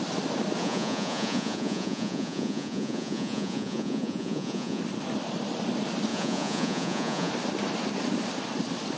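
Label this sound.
ocean waves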